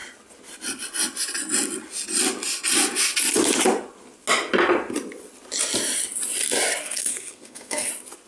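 A small knife cutting and scraping through a cardboard box's seam in irregular rasping strokes, loudest about three and a half seconds in; near the end, cardboard rubbing as the box is pulled open by hand.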